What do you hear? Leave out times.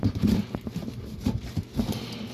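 An old cardboard box being handled and turned over.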